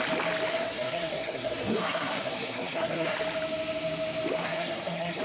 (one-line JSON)
{"title": "Saintes-Maries-de-la-Mer, Frankreich - Château d'Avignon en Camargue - Water bubbling in the canal, 'Le domaine des murmures # 1'", "date": "2014-08-14 14:08:00", "description": "Château d'Avignon en Camargue - Water bubbling in the canal, 'Le domaine des murmures # 1'.\nFrom July, 19th, to Octobre, 19th in 2014, there is a pretty fine sound art exhibiton at the Château d'Avignon en Camargue. Titled 'Le domaine des murmures # 1', several site-specific sound works turn the parc and some of the outbuildings into a pulsating soundscape. Visitors are invited to explore the works of twelve different artists.\nIn this particular recording, you will hear the sound of water bubbling in one of the canals, the drone of the water pump from the machine hall nearby, the chatter and laughter of some Italian visitors as well as the sonic contributions of several unidentified crickets, and, in the distance, perhaps some sounds from art works by Julien Clauss, Emma Dusong, Arno Fabre, Franck Lesbros, and, last but not least, the total absence of sound from a silent installation by Emmanuel Lagarrigue in the machine hall.\n[Hi-MD-recorder Sony MZ-NH900, Beyerdynamic MCE 82]", "latitude": "43.56", "longitude": "4.41", "altitude": "9", "timezone": "Europe/Paris"}